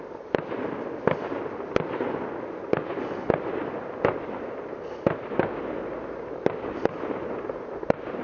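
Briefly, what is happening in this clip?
Professional aerial fireworks display.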